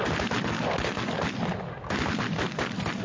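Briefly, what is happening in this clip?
A large flock of lesser Canada geese honking and calling overhead, many birds at once.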